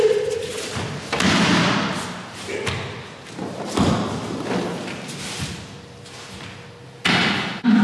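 Jujutsu throw on a dojo mat: a short shout as the attack comes in, then several thuds of a body and feet hitting the mat over the next few seconds, each with a hall's echo. Another sharp impact comes near the end.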